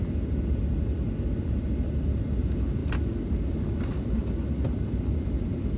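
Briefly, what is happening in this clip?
Steady low rumble inside the cabin of a Boeing 737-800 taxiing: the engines at idle thrust, the air conditioning and the wheels rolling over the taxiway, with a couple of faint ticks.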